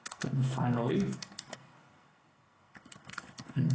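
Typing on a computer keyboard: a quick run of keystrokes near the start and another about three seconds in.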